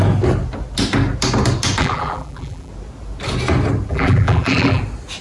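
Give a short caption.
Plastic push buttons and the selector knob on a Bosch Maxx WFO 2480 washing machine's control panel clicking as they are pressed and turned, in several separate groups of clicks.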